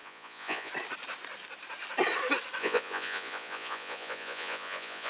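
Leashed hunting dogs panting in quick, uneven breaths.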